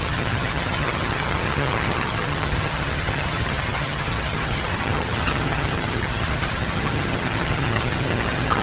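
Steady rain falling on a wet street, an even hiss. Near the end a car passes on the wet road with a low rumble.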